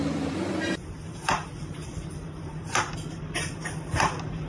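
Chef's knife chopping through a carrot onto a plastic cutting board: three sharp chops about a second and a half apart, starting about a second in.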